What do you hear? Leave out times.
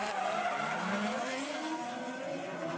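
Two drift cars sliding sideways in tandem, their engines revving up and down repeatedly over a steady tyre screech as the rear tyres spin and smoke.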